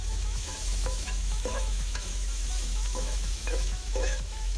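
Chicken strips sizzling as they stir-fry in a frying pan, with a metal spoon scraping and tapping against the pan about twice a second, over a steady low rumble.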